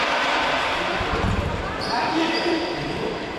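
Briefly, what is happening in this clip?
Futsal ball being kicked and bouncing on an indoor court, a few sharp thuds echoing in a large hall.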